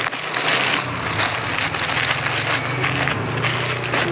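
Clear plastic clothing bags crinkling and crackling as packaged dresses are handled and moved about.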